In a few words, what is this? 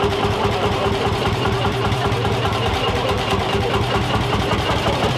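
tractor engine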